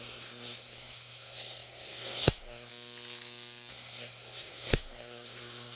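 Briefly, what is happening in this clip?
Jacob's ladder arc from a 15,000-volt neon sign transformer buzzing steadily between copper-rod electrodes.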